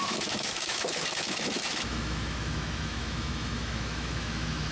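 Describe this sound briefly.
Steam sawmill machinery clattering amid hissing steam.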